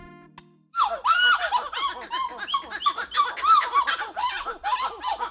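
A pair of titi monkeys (Callicebus) calling together in a vocal duet. It starts about half a second in as a fast, overlapping run of rising-and-falling notes, several a second, that carries on steadily.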